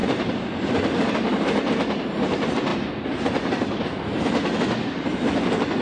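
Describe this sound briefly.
EMD-powered diesel freight locomotives passing close by, working hard up a 1 in 50 grade.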